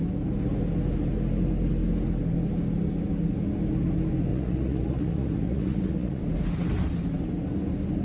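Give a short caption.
Rear-mounted diesel engine of an ADL Pointer Dart single-decker bus working hard under way, a loud steady drone with the hoovering whine.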